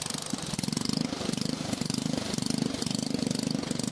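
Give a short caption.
A 1979 Toro walk-behind lawn mower's small engine running.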